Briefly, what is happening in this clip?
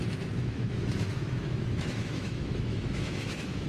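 Double-stack container freight train rolling past at a steady pace: a loud, heavy low rumble of the well cars, with repeated sharp clacks of wheels over rail joints.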